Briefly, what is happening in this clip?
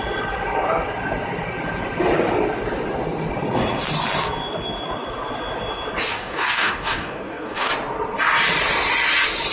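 Automatic water meter body finishing machine running with a steady hum.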